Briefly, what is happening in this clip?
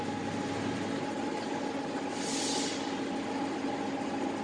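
Steady hum of machinery on a chestnut-processing line.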